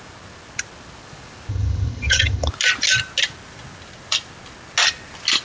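Scattered light clicks and taps of small parts and tools being handled on a workbench, several in a quick cluster in the middle, then a dull low thump near the end.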